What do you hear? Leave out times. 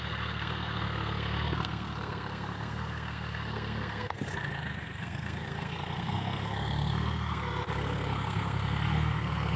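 John Deere tractor's diesel engine running steadily under load as it pulls a tine cultivator through soil.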